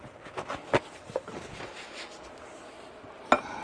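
Light knocks and clatter of kitchen things being handled, with a sharper knock about three and a half seconds in. After it comes the quieter sound of a wooden spoon working through a glass bowl of pea salad.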